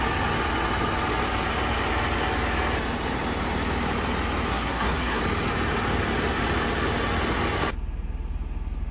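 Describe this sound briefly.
Mercedes W124 E320's inline-six engine idling, with a steady whine from the electric air injection pump, whose bearing is noisy.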